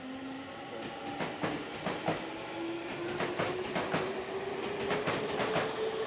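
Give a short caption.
Tokyu 6000 series electric train pulling away from a station: the traction motor whine rises steadily in pitch as it accelerates, and the wheels clack over rail joints faster and louder as the cars pass.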